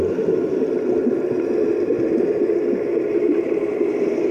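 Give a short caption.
Muffled underwater noise picked up through an action camera's waterproof housing.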